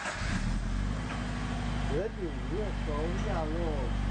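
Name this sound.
car engine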